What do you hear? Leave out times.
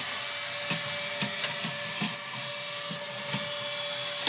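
iRobot Roomba 690 robot vacuum running across a tile floor: a faint, steady motor whir with a thin steady whine, and occasional light clicks.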